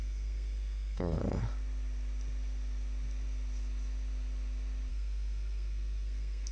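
Steady electrical mains hum in the microphone signal, with a brief vocal sound about a second in.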